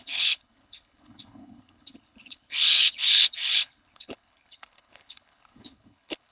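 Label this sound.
bird chick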